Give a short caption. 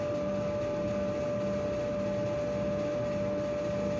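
Laser engraver raster-engraving wood: a steady machine hum of fans and motors, with a regular pulsing as the head sweeps back and forth.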